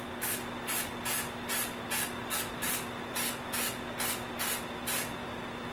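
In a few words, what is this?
spray paint can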